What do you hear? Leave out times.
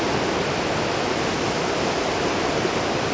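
Fast stream rushing over rocks: a steady, even rush of water.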